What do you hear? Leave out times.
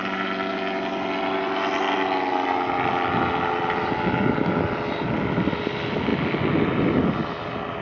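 Engine and propeller of a Kolb Firestar ultralight powered by a Yamaha Phazer snowmobile engine, running steadily in flight overhead.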